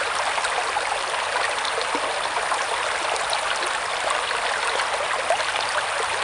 中路坑溪, 埔里鎮桃米里 - Stream
Stream
Zoom H2n MS+XY
Nantou County, Puli Township, 投68鄉道73號, 5 June 2016